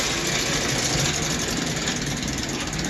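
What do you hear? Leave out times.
1911 Ives No. 25 clockwork O gauge locomotive running on tinplate track: the wound-spring clockwork motor whirs and its gears rattle as the train runs.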